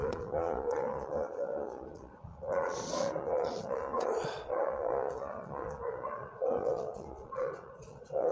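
Dogs barking, a run of short, irregular barks.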